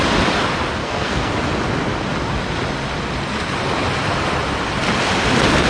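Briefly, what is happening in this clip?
Small waves breaking and washing up a sandy beach on a calm sea.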